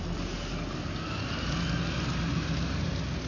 Soundscapes > Urban
Bus leaving bus stop (1)
Bus leaving the bus stop. Rusty sound of gravel on the road, background street noise, revving engine. Recorded with Samsung galaxy A33 voice recorder. Recorded on afternoon winter in Tampere, Finland.